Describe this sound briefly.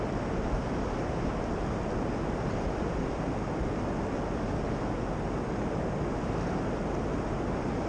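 Steady rush of the fast-flowing Yellowstone River, an even, unbroken noise.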